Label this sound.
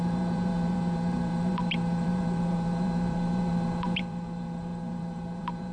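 hum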